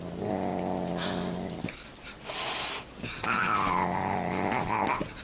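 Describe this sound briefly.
A dog and a Siamese cat play-fighting.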